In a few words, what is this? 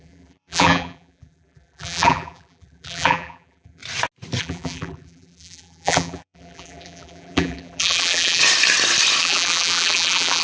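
sizzling pan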